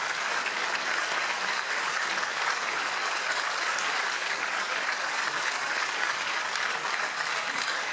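Audience applauding, steady clapping from many hands.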